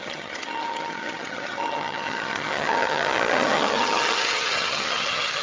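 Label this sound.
crossing signal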